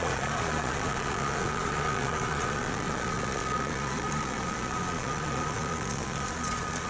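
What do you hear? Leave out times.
Kubota compact tractor's diesel engine running steadily as the tractor drives along at a constant pace.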